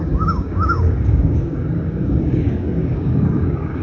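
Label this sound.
bird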